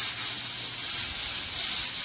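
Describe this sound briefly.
Pressure cooker on a gas burner hissing steadily as steam seeps past its weight valve, pressure building toward its next whistle.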